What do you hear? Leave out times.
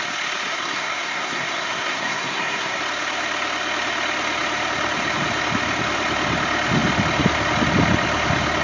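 Kubota B7800 compact diesel tractor engine running steadily at idle, with uneven low rumbling over it.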